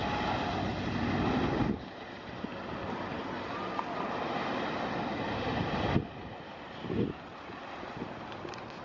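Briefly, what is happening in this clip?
Wooden roller coaster train rumbling along its wooden track.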